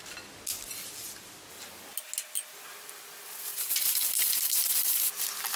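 Plastic cling wrap crackling and crinkling as it is pulled and stretched over a glass bowl, a dense run of sharp crackles from about three and a half seconds in. Before that, a few light clicks and taps.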